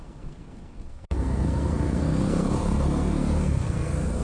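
City street traffic heard from a moving bicycle: a low road and wind rumble, then after an abrupt break about a second in, a louder rumble of a nearby motor vehicle's engine with wind hiss.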